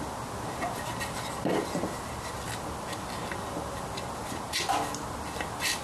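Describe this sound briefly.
Scattered light knocks, taps and rubbing from a metal bandsaw wheel with a newly fitted urethane tire being handled and turned over on a plywood board.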